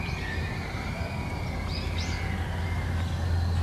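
Outdoor background ambience with a steady low hum, a thin held whistle-like tone through the first half, and a few short bird chirps about halfway through.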